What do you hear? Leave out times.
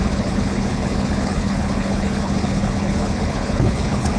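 Chevrolet Silverado pickup's engine idling steadily.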